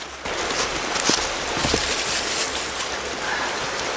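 Steady rushing of a small creek running close by, with a few soft knocks about one and two seconds in.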